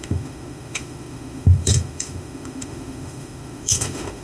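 Scattered small metallic clicks and taps as the retaining C-clip is worked off the back of an EVVA GPI lock cylinder's core with pliers. The sharpest click comes near the end.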